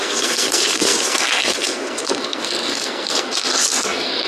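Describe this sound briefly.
Rustling of disposable gloves being pulled on.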